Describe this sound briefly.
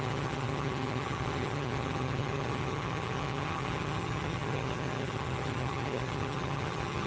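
The engine-driven power unit of a mobile rail welding machine running steadily: a loud low hum with a steady whine above it.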